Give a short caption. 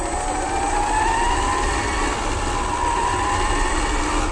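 Electric motor and drivetrain of a Traxxas X-Maxx RC monster truck, heard through its onboard camera: a whine that rises and falls in pitch as the throttle changes, several times.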